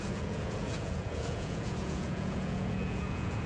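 Steady rumble of street traffic, with a few faint light clicks from gloved hands handling dragon fruit on a cutting board.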